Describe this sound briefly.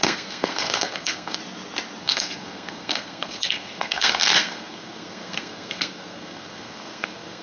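Packaging being handled, crinkling and rustling in short, irregular bursts.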